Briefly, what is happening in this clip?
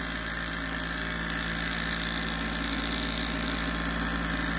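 Enjomor horizontal-flywheel hot-air Stirling engine running very fast on its alcohol burner: a steady, very noisy mechanical whir with a high steady tone. It is running dry, with no graphite yet put in its cylinder.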